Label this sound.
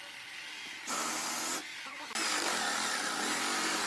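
drill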